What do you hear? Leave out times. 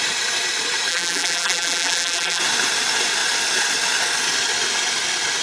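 Homemade electric grain crusher running and grinding dried corn kernels fed in from a hopper.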